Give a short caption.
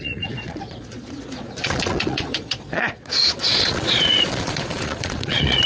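A flock of domestic pigeons is being put up again for another flight round.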